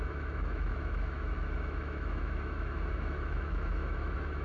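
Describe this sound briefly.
Motorcycle at steady road speed, its engine running evenly under a loud, constant wind rush with a heavy low rumble on the bike-mounted microphone. The rider's loose shirt is flapping in the wind.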